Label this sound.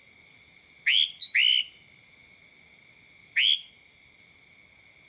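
bulbul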